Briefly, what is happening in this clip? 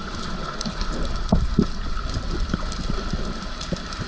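Underwater ambience through a camera housing: a faint steady crackle of clicks and hiss.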